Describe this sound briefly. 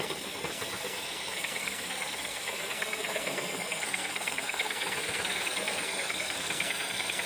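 Compressed-air blow gun hissing steadily at a small metal spinner on a ball bearing, driving it at high speed with a fast, pulsing whirr under the air noise.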